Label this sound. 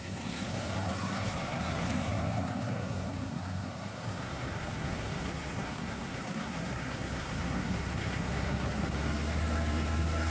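dump truck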